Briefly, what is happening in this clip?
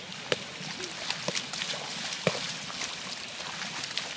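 Spikeball rally in ankle-deep water: a string of sharp smacks as hands and the roundnet hit the small ball, at irregular intervals, over steady splashing of feet in the water. There are a few short vocal calls from the players.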